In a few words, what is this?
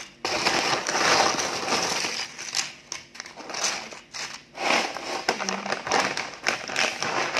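chip bag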